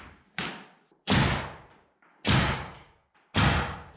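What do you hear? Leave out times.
Pneumatic framing nailer driving nails into wall-framing lumber.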